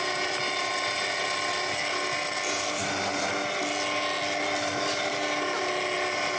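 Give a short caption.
Band saw running with a steady high whine as its blade cuts slots into a hardwood block.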